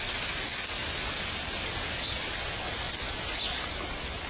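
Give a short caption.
Outdoor ambience of birds chirping now and then.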